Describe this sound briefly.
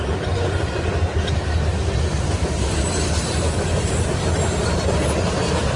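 Covered hopper cars of a grain train rolling past close by: a steady rumble and clatter of steel wheels on the rails, with faint high squeal now and then.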